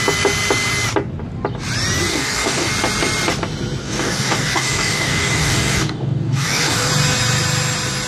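The motor of a homemade electric tape-wrapping tool for electrical wire, run four times in short bursts. Each burst is a whine that rises as the motor spins up, then holds steady for a second or two before it stops, with a few light knocks during the runs.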